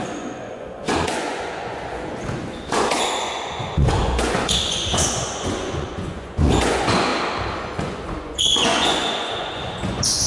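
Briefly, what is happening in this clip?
A squash rally.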